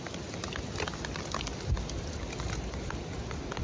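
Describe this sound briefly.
Rain falling steadily, with scattered sharp ticks of individual drops.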